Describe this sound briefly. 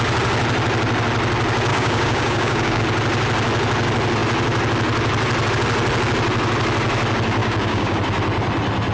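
Lanz Bulldog 55 PS tractor's single-cylinder two-stroke hot-bulb engine running under load at a rapid, even beat while the tractor drives up the Cauberg.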